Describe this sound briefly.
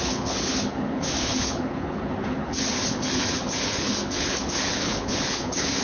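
Compressed-air gravity-feed paint spray gun hissing as it sprays, in long passes broken by many short pauses, over a steady low hum.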